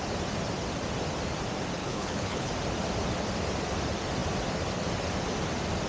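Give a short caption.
Waterfall: white water of a mountain river cascading over boulders, a steady, even rushing noise with no change.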